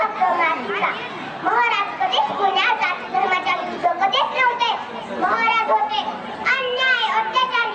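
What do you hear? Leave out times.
A young girl giving a speech in Marathi into a microphone, her high voice running on with only brief pauses.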